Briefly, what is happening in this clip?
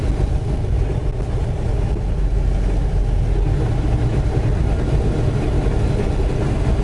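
Semi truck's diesel engine running steadily at low speed, heard from inside the cab as the truck rolls slowly across a parking lot.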